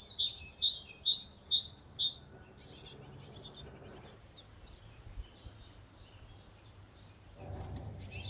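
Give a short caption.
Tits calling and singing around a nest box: brief high twittering.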